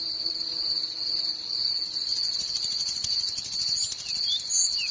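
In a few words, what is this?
cricket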